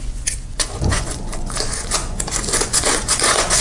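Scissors cutting open a padded paper mailer envelope: a quick run of sharp snips that goes on steadily.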